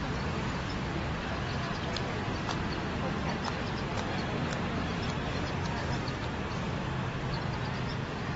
Taiwan, Hsinchu City, East District, 中央路112巷23號 - Hopping Boy
A boy hops around in the courtyard behind the Hsinchu City Art Gallery and the tax bureau building. Also sounds of early evening traffic. Stereo mics (Audiotalaia-Primo ECM 172), recorded via Olympus LS-10.